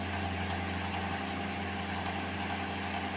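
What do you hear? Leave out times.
A steady machine hum, like a motor running, unchanging throughout.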